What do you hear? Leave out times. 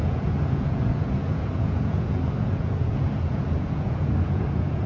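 Schindler passenger lift car travelling downward between floors: a steady low hum and rumble from the moving car.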